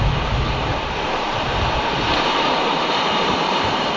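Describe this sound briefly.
Wind buffeting the microphone over the steady hiss of surf washing across shore rocks.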